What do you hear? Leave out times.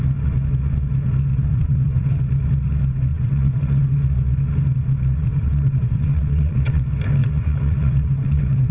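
Steady low rumble of wind and road noise from travelling along the road, with a few faint clicks.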